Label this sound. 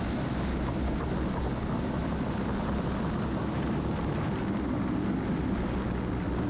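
outboard motor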